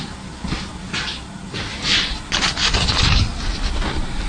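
Workshop handling noise: scattered rustles and clicks, with a dull thump about three seconds in.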